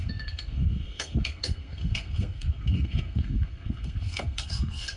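Kitchenware being handled while cooking: sharp clinks and taps in clusters, about a second in and again near the end, over a low rumble.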